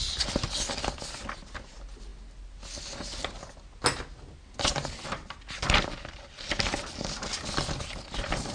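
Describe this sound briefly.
Sheets of printed paper being handled and shuffled, rustling in irregular bursts, with a few sharp taps.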